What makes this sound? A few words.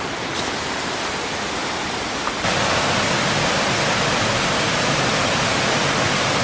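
stream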